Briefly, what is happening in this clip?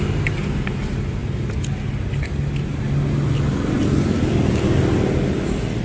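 Road traffic passing close by.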